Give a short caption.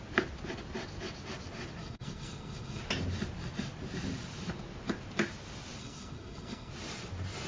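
Pencil scratching on a sheet of card as a curve is drawn through marked points, with hands rubbing over the card and a few light clicks.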